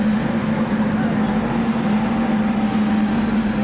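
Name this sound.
angle grinder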